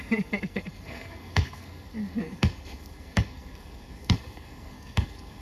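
Basketball dribbled on a concrete driveway: six sharp bounces, about one a second.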